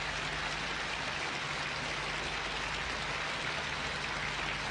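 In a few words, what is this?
applause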